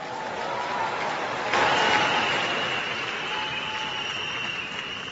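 Church congregation applauding after a point in a sermon, swelling about one and a half seconds in and then easing off, with a faint steady high tone running through it.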